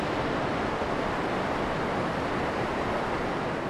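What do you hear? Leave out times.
Ocean surf breaking and washing up a sandy beach, a steady rushing hiss.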